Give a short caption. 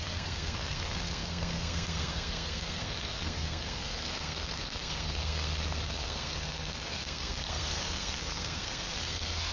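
Chicken pieces sizzling in hot oil on a small barbecue grill. The sizzle starts suddenly as the chicken goes in.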